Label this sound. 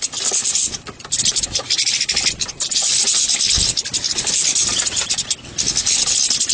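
goldfinch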